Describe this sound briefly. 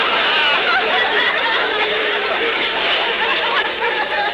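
Studio audience laughing loudly and at length at a joke, many voices together.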